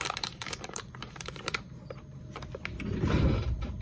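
A shiny metallic popcorn bag being rolled and crinkled shut by hand: quick crackles for about two seconds, then a louder rustle with a dull bump a little after three seconds in.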